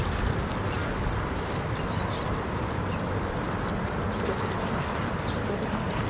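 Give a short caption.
Outdoor ambience: a steady high-pitched insect chorus, with a low rumble of wind on the microphone.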